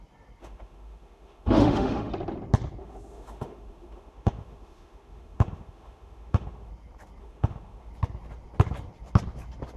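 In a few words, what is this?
basketball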